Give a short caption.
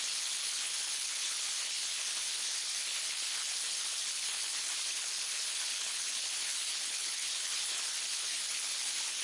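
Steady, even static hiss with no other sound and no change in level.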